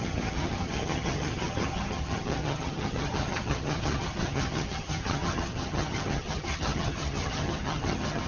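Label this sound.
steam locomotive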